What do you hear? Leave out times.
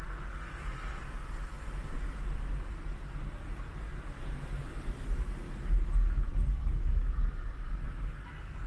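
Steady low rumble of a car driving through city traffic: road and engine noise.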